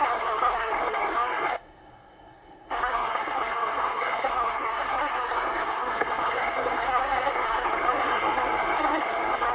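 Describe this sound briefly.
AM CB radio reception from a President Jackson II's speaker: operators' voices under heavy static and noise.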